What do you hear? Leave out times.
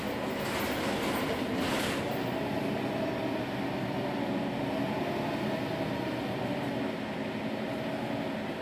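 Mercedes-Benz Citaro bus's rear-mounted OM 457 hLA straight-six diesel idling while the bus stands at a stop, a steady hum with a few tones.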